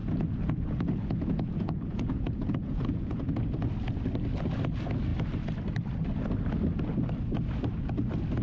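Small boat under way: a steady low rumble of motor and wind, with water splashing and slapping at the hull in quick irregular ticks.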